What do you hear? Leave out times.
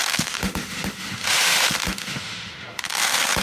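Aerial fireworks going off: several sharp bangs of shells bursting, with stretches of crackling between them from the glittering stars.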